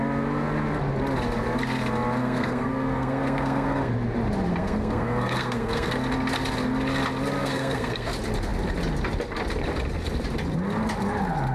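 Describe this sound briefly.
Folk-race car engine heard from inside its stripped cabin, running hard at high revs. The pitch climbs and falls back several times as the driver lifts off and changes gear. Scattered sharp ticks and clatters sound against the car throughout.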